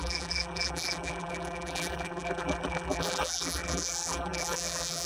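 Zipper of a hammock's mosquito net pulled in a few quick strokes about three seconds in, over crickets chirping in short regular pulses. Near the end an electric fan starts up and runs with a steady hum and whoosh.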